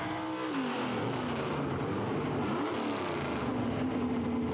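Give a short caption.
Gasser drag cars' race engines revving at the starting line.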